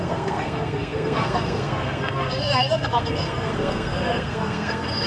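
Background talk from several voices over a steady low engine hum, with a brief thin high tone near the end.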